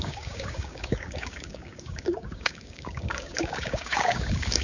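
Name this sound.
water splashing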